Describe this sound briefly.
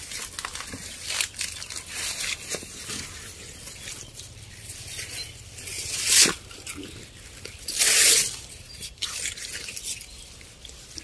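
Close rustling and crackling right at the microphone.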